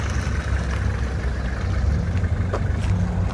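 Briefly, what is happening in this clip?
A vehicle engine running with a steady low rumble.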